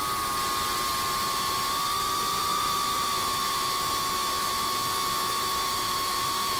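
The brushless motors and propellers of a GEPRC Cinelog35 FPV quadcopter, picked up by the camera riding on it: a loud, steady, high-pitched whine over a rush of air noise. The pitch dips near the end.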